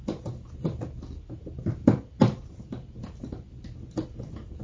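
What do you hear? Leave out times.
Irregular light clicks and knocks of hands and a tool working on a massage chair's armrest while it is fitted and screwed to the chair frame.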